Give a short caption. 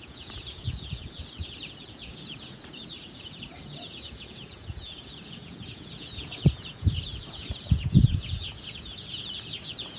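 A baby chick peeping rapidly and without a break, high, short, falling chirps: distress calls of a live chick caught in a constricting green anaconda's coils.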